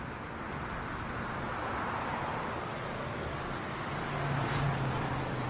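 Street traffic running steadily, with a vehicle's engine hum growing louder about three and a half to four and a half seconds in as it passes close by.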